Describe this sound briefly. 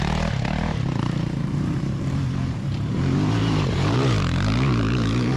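Dirt bike engines working up a rutted hill climb.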